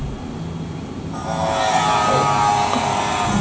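A woman's long, steady held vocal sound of delight, starting about a second in and not breaking into words.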